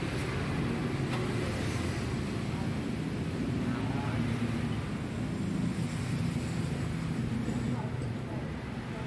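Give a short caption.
Dongfeng S1115 single-cylinder diesel engine running steadily, a loud, unbroken low-pitched machine sound.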